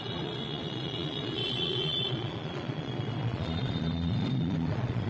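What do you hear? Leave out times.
Elevated metro station platform ambience: a steady background din.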